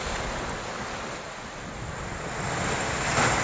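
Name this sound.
ocean waves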